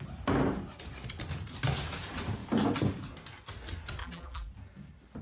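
Dog's claws clicking and scrabbling on a hardwood floor as it runs about in play, with a few louder thumps. The clicking thins out near the end.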